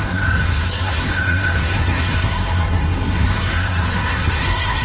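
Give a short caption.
Nathan K5LA air horn on a CSX SD70MAC diesel locomotive sounds three blasts.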